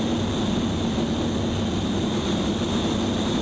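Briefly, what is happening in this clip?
Light airplane's engine and propeller droning steadily at a constant pitch in cruise, mixed with wind noise.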